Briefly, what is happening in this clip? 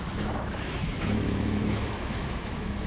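BMW F800GS parallel-twin engine running while riding, its note coming and going, mixed with heavy wind buffeting on the microphone.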